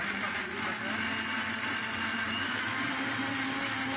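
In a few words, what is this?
mixer grinder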